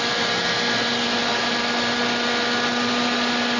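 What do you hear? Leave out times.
Small plastic electric fan running steadily close by, a constant rush of air with a steady motor hum.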